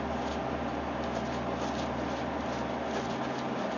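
Steady hum of a shop heater running, with a few faint clicks of a hand tool working on the engine.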